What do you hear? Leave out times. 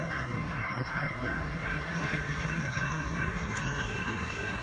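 A BNSF diesel locomotive running as it slowly moves a cut of freight cars, with a high, slowly wavering wheel squeal over the engine.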